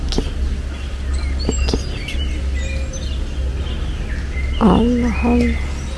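Small birds chirping and calling, with many short high chirps and whistles over a steady low rumble. A brief, faint sound of a person's voice about four and a half seconds in.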